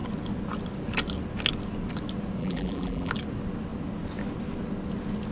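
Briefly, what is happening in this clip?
A person chewing a crispy snack close to the microphone.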